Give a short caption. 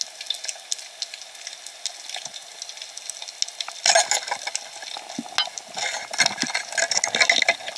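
Water sounds: scattered drips and splashes over a faint steady hum.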